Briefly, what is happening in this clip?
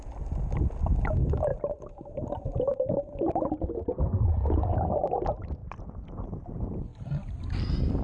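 Underwater gurgling and sloshing of water against a moving action camera, with a low churning rumble and scattered sharp clicks.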